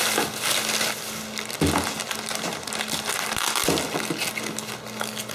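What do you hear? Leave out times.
Bubble wrap and a clear plastic bag crinkling and rustling as they are unwrapped and handled.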